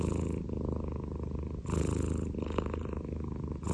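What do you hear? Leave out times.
A Scottish Straight cat snoring loudly in its sleep.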